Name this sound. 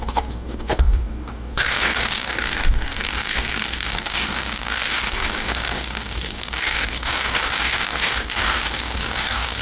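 plastic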